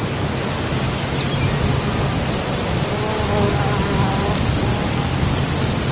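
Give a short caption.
Insects buzzing in open grassland over a steady low rumble.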